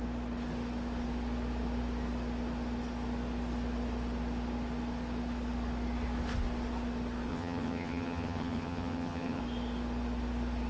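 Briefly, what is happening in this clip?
Steady machine hum: a constant low drone with one held tone, like a fan or air-conditioning unit running.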